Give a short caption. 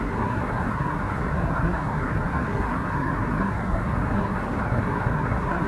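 Steady background noise with no speech, heaviest in the low end and even throughout.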